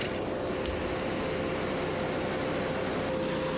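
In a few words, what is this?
chainsaw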